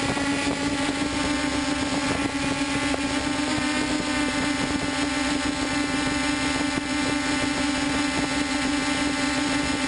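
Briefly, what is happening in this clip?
DJI F550 hexacopter's six brushless electric motors and propellers, heard from on board, with a steady buzzing whine.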